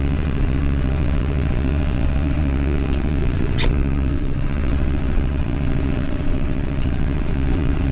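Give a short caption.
Tractor engine running steadily, heard from inside the cab as it creeps along at field speed.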